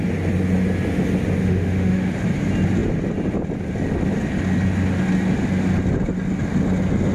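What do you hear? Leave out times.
Kubota DC-70 Plus rice combine harvester cutting rice: its diesel engine runs at a steady pitch, a constant low hum under the rushing noise of the cutting and threshing machinery.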